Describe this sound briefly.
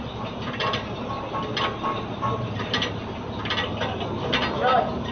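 Hand tools clicking and clinking against metal as bolts are worked on the underside of a car, with irregular sharp clicks over a low steady hum.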